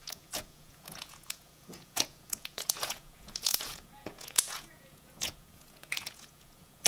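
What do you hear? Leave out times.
Hands squishing and pressing a thick foam-bead slime.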